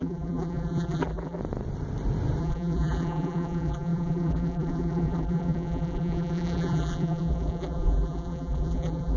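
Steady low rumble of a car's engine and tyres on the road, heard from inside the cabin as it drives along.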